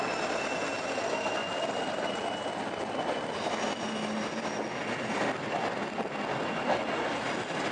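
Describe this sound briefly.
Northern Ireland Railways diesel multiple unit rolling through a curve, its wheels giving a steady high-pitched squeal over the rumble of the train.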